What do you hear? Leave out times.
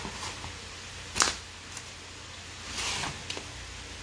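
Cardboard shipping box and plastic packaging being handled: scattered rustles, crinkles and sharp knocks.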